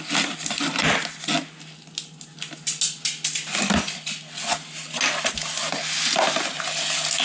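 A cardboard shipping box being opened by hand: a blade scraping along the packing tape and cardboard, with a few sharp knocks, then the cardboard flaps being handled and pulled open.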